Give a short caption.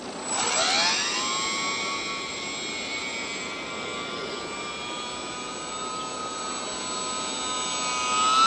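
Electric motor and propeller of a micro brushless RC J-3 Cub plane whining in flight.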